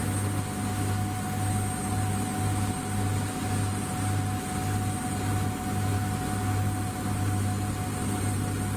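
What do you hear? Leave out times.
Steady running of the boat's machinery.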